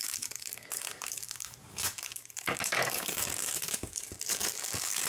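Wrapping crinkling, crackling and tearing in irregular bursts as it is cut and pulled off a rolled diamond painting canvas, busiest in the second half.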